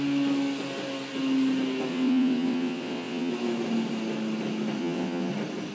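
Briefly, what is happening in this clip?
Kawasaki ZRX1100's modified 130 PS inline-four engine on a chassis dynamometer during a power run. It runs steadily.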